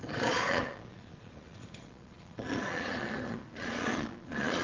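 Wet 220-grit sharpening stone on an Edge Pro guided sharpener, stroked across a steel knife edge in four passes, one early and three in quick succession near the end. These are trial strokes to find the bevel angle that matches the knife's existing edge.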